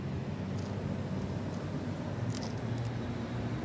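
Street traffic: a steady low engine hum from nearby road vehicles, with a couple of faint brief hisses.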